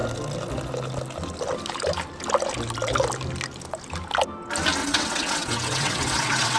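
Water running from a water jug's spigot into a cast-iron Dutch oven while hands swish and rinse the food pieces inside. About four and a half seconds in, the water is tipped out of the pot into a bucket, a louder splashing pour.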